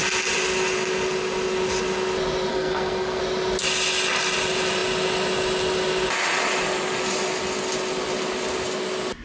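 TIG welding arc: a steady hiss with an even hum under it, swelling louder twice, about three and a half and six seconds in, and cutting off near the end as the arc is broken.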